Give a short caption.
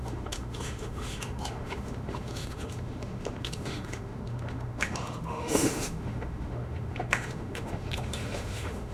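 Close-miked chewing of chewy tteokbokki rice cakes in sauce, with wet mouth sounds and many short sharp clicks.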